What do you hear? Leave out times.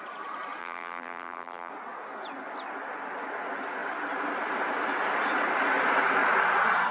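Road traffic passing close by: a car.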